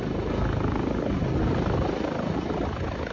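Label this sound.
helicopter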